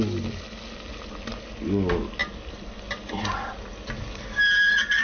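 Crinkling and rustling of plastic bags and food packaging being handled, with scattered small clicks and two short hums. Near the end comes a brief high-pitched tone, the loudest sound.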